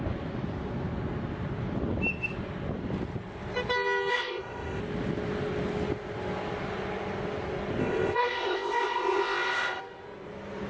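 Freight train passing behind two Italian D744 diesel shunting locomotives, their engines and the rolling wagons making a steady rumble. The lead locomotive sounds its two-note horn twice: a short blast about three and a half seconds in and a longer blast, about a second and a half, near the end.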